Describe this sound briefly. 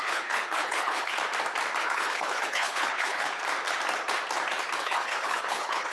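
A group applauding.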